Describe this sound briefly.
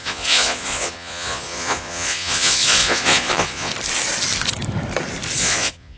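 A 100-foot roll of inch-and-a-quarter black polyethylene water line being unrolled and dragged over dirt and grass, heard as irregular noisy bursts and knocks.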